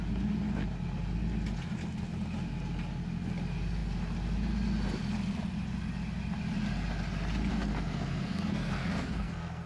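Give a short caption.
Jeep Comanche pickup's engine running at low revs under small throttle changes as it crawls over rock.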